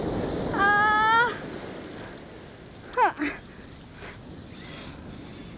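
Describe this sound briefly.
Surf breaking and washing up a sand beach. A few short pitched calls cut through it.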